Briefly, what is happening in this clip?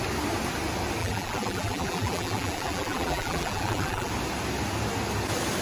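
Shallow mountain river running over stones and riffles: a steady rush of flowing water.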